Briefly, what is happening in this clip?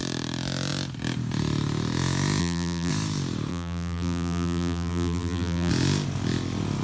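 Enduro dirt bike engine running under load, revving up and down as it is ridden.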